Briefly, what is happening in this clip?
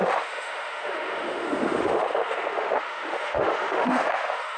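Wind buffeting the microphone in gusty crackles over faint airport noise.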